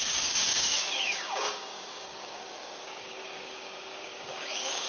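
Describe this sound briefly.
Bosch GKS18v-25GCN 18 V brushless cordless circular saw, set to speed 6, spinning up with a rising whine and cutting along a track through a thick stack of board in long loud stretches.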